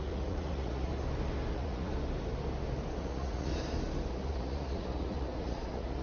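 Steady low rumble of vehicle and street noise, with two faint brief hisses about three and five seconds in.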